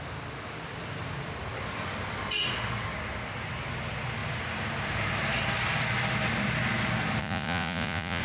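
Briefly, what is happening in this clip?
Road traffic noise.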